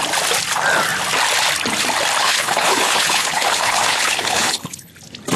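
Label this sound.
water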